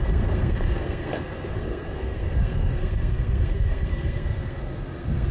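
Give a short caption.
Electric motor and propeller of a Dynam Waco RC biplane whining at low throttle on the runway.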